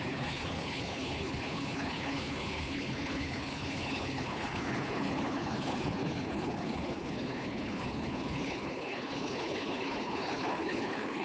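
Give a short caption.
Freight cars of a mixed train rolling past close by: steady, loud noise of steel wheels on the rails.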